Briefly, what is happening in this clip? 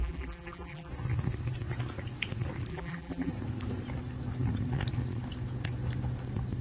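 Cats eating tuna: faint, irregular chewing and licking clicks over a low, steady hum.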